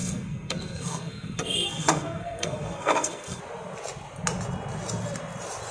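Metal spatula scraping and knocking against a metal kadhai while stirring thick melted jaggery with ghee, with several sharp clinks, a couple of them ringing briefly.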